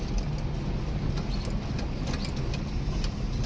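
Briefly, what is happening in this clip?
Steady drone of a moving vehicle's engine and road noise, heard from inside the cab.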